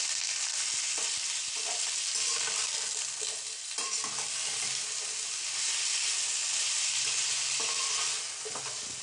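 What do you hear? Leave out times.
Vegetable sticks frying in oil in a nonstick pan, sizzling steadily while a metal spatula stirs and scrapes through them.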